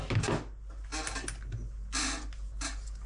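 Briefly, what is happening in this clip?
Irregular clicks, knocks and rattles of a Bosch GST 18V-LI cordless jigsaw being handled, its 18 V battery pack slid in and out, over a steady low hum.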